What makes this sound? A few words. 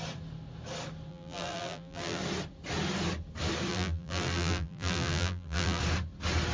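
car wash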